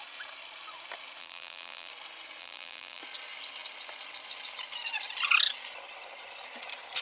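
Pan of chicken feet adobo simmering under a glass lid: a steady low hiss with a few high squeals, the loudest about five and a half seconds in. A sharp clink comes near the end as the lid comes off and a spoon goes into the pan.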